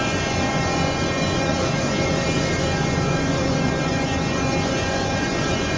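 Steady engine-room machinery hum with many constant tones, including the just-started fuel oil feed pump running for the heavy fuel oil purifier.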